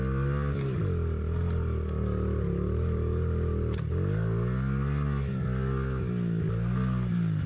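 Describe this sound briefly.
Honda CRF50 pit bike's small single-cylinder four-stroke engine revving up and down over and over as the throttle is opened and closed through the turns, heard from on the bike.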